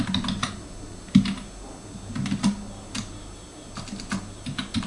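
Typing on a computer keyboard: irregular, quick keystrokes, with one sharper keystroke about one and a half seconds in.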